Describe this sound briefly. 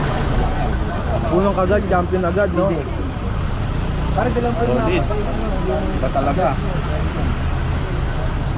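Several people talking casually over the steady low rumble of road traffic.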